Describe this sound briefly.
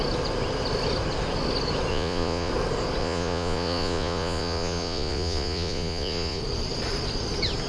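Insects, crickets, chirring steadily in a high, even band, with a few short high chirps over it and a low rumble of handling noise as the phone is moved about.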